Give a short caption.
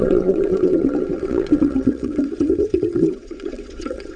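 Underwater sound picked up by a submerged camera.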